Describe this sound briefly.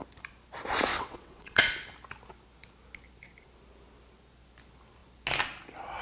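Close-up eating sounds.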